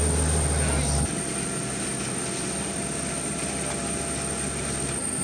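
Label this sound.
aircraft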